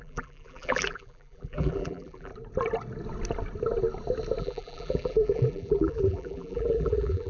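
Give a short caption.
Muffled underwater noise heard through a camera's waterproof housing: water rushing and gurgling, with scattered knocks and taps.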